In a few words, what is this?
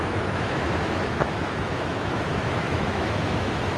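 ambient noise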